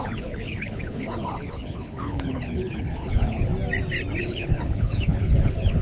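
Chickens clucking, with many short high calls overlapping one another, and a low rumble coming in after about three seconds.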